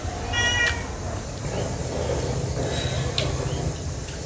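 A pet dog gives a short high-pitched whine about half a second in, followed by a few faint brief squeaks. A low thump comes near the end.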